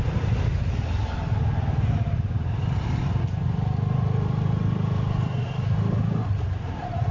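Riding in a Cambodian tuk-tuk: the motorbike pulling the passenger carriage runs steadily along the road with a continuous low rumble. Engine tones of passing motorbikes come and go over it.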